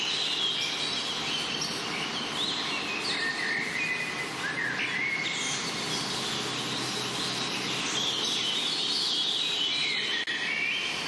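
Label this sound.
bird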